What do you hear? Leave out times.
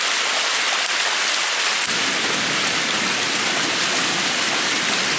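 Small waterfall splashing down a rock face.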